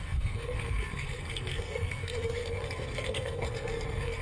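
Water running through a garden hose: a steady hissing flow with a held, hum-like tone from about half a second in until near the end, over a constant low rumble.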